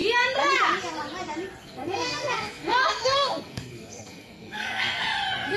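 Children's voices calling out in several short bursts, then one longer, steadier voiced sound near the end.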